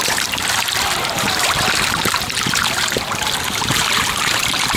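Water splashing at the surface, a dense crackle of many small splashes and drips, as a shoal of fish snatches at food.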